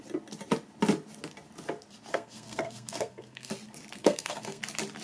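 Plastic shrink-wrap being cut with a knife and pulled off a metal box: a string of irregular crackles, scratches and clicks.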